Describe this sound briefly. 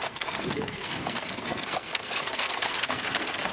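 Horse-drawn carriage on a paved road: hooves and iron-shod wheels clattering in many small clicks over a steady hiss.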